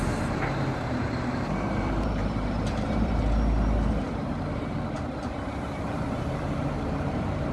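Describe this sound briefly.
Diesel engine of a Demag/Terex AC220-5 all-terrain crane running under load in first gear as the crane climbs slowly onto a lowbed trailer.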